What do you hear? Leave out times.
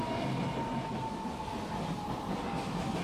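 Kyoto Municipal Subway Tozai Line train running, heard from inside the car.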